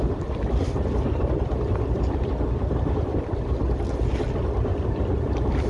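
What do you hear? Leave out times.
Fishing boat under way: a steady low engine drone and water rushing along the hull, with wind on the microphone. A few light knocks stand out at scattered moments.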